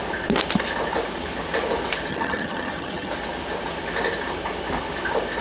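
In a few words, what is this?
phone handling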